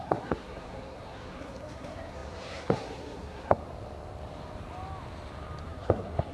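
Aerial fireworks shells bursting as six short, sharp bangs: a quick pair near the start, single bangs about two and a half and three and a half seconds in, and another pair near the end, over a steady low background.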